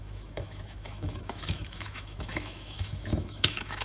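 Paper cards and small items in sheer fabric bags being handled and set down on a wooden table: light paper rustling with scattered soft clicks and taps, the sharpest about three and a half seconds in.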